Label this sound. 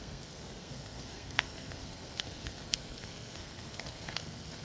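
raindrops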